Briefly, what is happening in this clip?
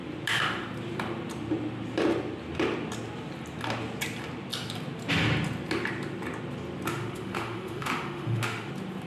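Shaktishali slate pencils being bitten and chewed: irregular sharp crunches and snaps.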